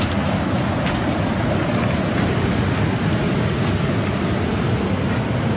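Steady wash of sea surf mixed with wind noise, an even rushing with no distinct events.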